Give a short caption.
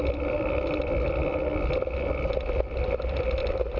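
Mountain bike rolling fast down a dirt and gravel trail, heard from a camera mounted on the bike: a steady rumble of tyres and wind, with scattered clicks and knocks from the bike over bumps.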